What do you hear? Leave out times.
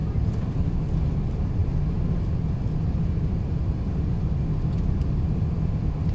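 Steady low rumble of an Airbus A350's engines and airflow, heard inside the cabin on final approach.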